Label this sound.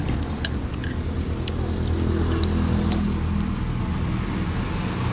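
cutlery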